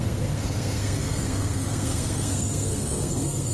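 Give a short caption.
Norfolk Southern double-stack intermodal freight train rolling past at close range: a steady heavy rumble of wheels on rail, with thin high-pitched wheel squeal coming and going above it.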